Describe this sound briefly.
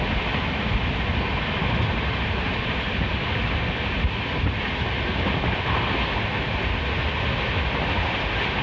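Passenger train running at speed, heard from inside the coach at the window: a steady, loud rumble of wheels on rails with a few sharp clicks scattered through it.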